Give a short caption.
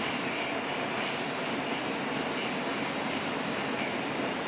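Inside an 81-760/761 'Oka' metro car running at speed between stations: a steady, even rushing noise of the wheels on the rails and the car's motion, with a faint thin high whine above it.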